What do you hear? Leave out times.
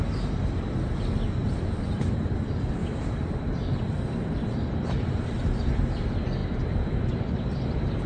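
Outdoor city street ambience: a steady low rumble of traffic.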